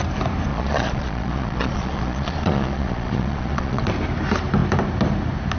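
Handling noise from unboxing a white plastic smart plug: scattered light clicks, taps and scrapes of hard plastic and cardboard as the plug is lifted out of its box and turned over, with a sharper click about two and a half seconds in and another a second later.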